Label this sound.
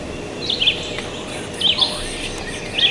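songbird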